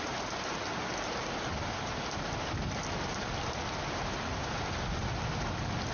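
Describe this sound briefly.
Steady rain falling, a dense even hiss with a fine patter of drops.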